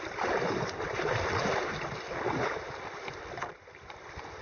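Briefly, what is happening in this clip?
Sea kayak being paddled.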